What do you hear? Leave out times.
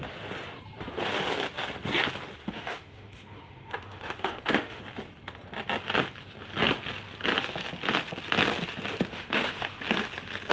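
Bubble wrap and brown packing tape being pulled and peeled off a foam shipping box by hand.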